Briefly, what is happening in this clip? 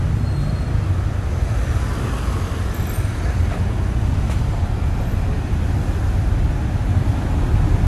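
City street traffic dominated by motorbike and scooter engines running and passing.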